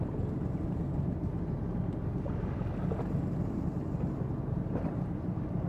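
Fishing boat's engine running with a steady low rumble, with wind on the microphone.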